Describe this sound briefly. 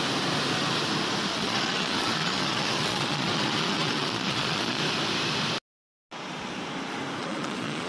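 Busy city street traffic, mostly motorbikes with some cars, a steady rumble of engines and tyres with a few short horn beeps.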